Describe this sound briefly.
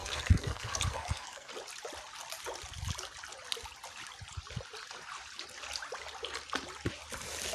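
Water trickling at the edge of a fish pond, with scattered small clicks and splashes.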